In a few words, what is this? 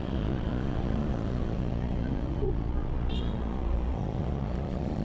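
wind noise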